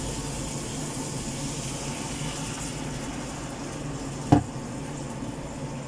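Pan of mackerel tuna simmering and sizzling in a little water on a gas hob, a steady hiss, with one sharp knock about two-thirds of the way through.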